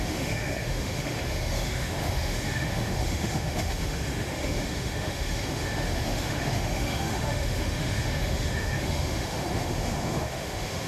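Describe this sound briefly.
Tank cars of a freight oil train rolling past at speed: a steady rumble and clatter of steel wheels on the rails, with a faint high wheel squeal.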